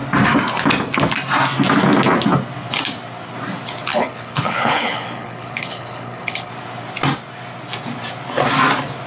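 Scattered clicks and taps with some rustling, like keys being typed or a phone being handled at a desk. They are busiest over the first three seconds, then sparser, with one sharp click about seven seconds in.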